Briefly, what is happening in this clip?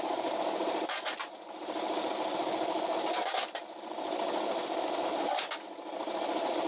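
Homemade pop can crusher running.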